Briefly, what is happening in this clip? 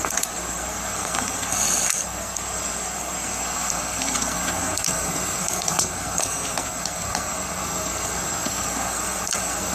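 Handling noise from a handheld camera: irregular sharp clicks and taps over a steady hiss, bunched in two clusters with a few single clicks later.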